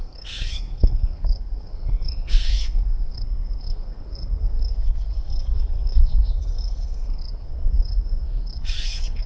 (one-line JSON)
{"title": "Paseo Rd, Colorado Springs, CO, USA - Palmer Park evening chorus", "date": "2018-05-14 18:12:00", "description": "Woodhouse's Scrub-Jays, Spotted Towhees, Robins, Flickers, crickets and other birds on a breezy evening in Palmer Park", "latitude": "38.88", "longitude": "-104.78", "altitude": "1935", "timezone": "America/Denver"}